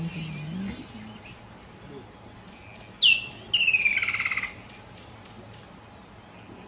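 An animal call about three seconds in: a short sharp cry that falls in pitch, followed by a longer, pulsing call that also falls. A steady high insect drone runs underneath.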